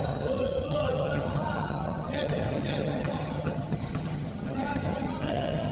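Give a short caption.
A basketball being dribbled and bouncing on a hardwood-style court during a game, with players' voices calling out, all echoing in a large hall.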